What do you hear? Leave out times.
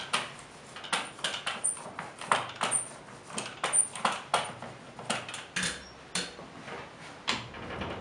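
Letterpress printing with wood type on an FTC press.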